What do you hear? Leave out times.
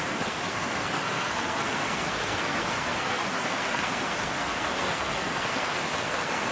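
Steady rush of a mountain stream's flowing water.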